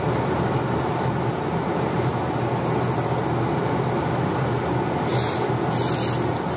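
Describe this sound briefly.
Steady engine and road noise heard from inside a moving car's cabin.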